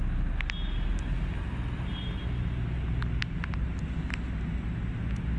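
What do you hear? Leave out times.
Heavy lorry diesel engines running in slow traffic on a wet street.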